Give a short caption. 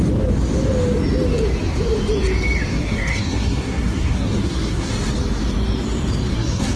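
Small birds chirping now and then over a steady low background rumble.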